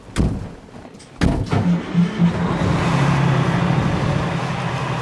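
Inside a fire engine's cab: two heavy thumps, about half a second and a second in, then the pumper's diesel engine and road noise come up loud and run steadily as the truck pulls out onto the road.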